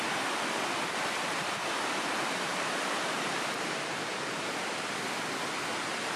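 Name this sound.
creek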